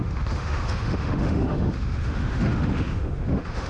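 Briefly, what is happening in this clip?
Wind rushing over a helmet or chest camera's microphone as a mountain bike descends a dry, rocky dirt trail at speed, with the knobby tyres rolling over dirt and stones and scattered clicks and clatter from the bike over rough ground.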